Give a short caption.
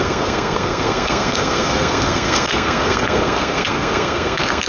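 Roasted oyster shells clicking against each other as they are handled and picked open over a basket.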